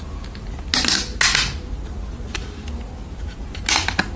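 Plastic back cover of a Star TianHe H930 smartphone being pried off by fingernail, its snap clips coming loose in a series of sharp plastic clicks: a couple near the start, a louder cluster about a second in, and a few more near the end.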